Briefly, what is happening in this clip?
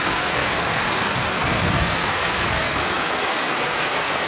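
Heavy rain falling steadily on bare earth and puddles, a dense even hiss.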